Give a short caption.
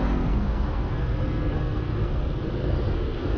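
Steady rush of wind and road noise on the microphone of a GoPro Hero9 Black carried on a moving bicycle.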